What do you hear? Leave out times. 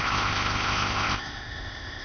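Diesel farm tractor engines idling and running steadily.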